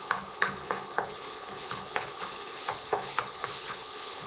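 Wooden spatula scraping and tapping on a nonstick frying pan in repeated short strokes. It is stirring curry paste and shrimp paste over a steady sizzle of hot oil, frying the pastes until fragrant.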